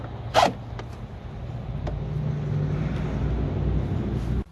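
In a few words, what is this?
zip tie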